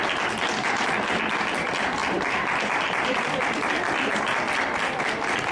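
Audience applauding: a dense, steady run of many hand claps, with a few voices under it.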